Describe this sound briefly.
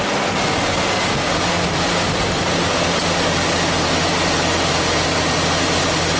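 Car engine cranking briefly on the starter.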